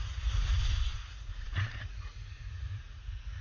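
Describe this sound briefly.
Skis scraping and hissing over packed, chopped-up snow on a fast run, swelling and fading several times, under steady wind buffeting on a GoPro's microphone.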